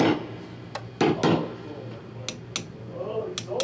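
Metal screwdriver tapping on an electric guitar's humbucker pickup, a tap test of the pickups and wiring, heard as a series of sharp knocks, mostly in pairs, about eight in all. A steady low amplifier hum runs under it.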